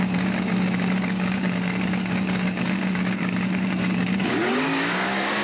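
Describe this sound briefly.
Mud bog buggy's engine running hard at a steady pitch as the vehicle churns through the mud pit on paddle tires.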